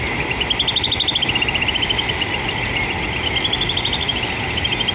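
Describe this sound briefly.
Bush ambience: a steady high insect drone.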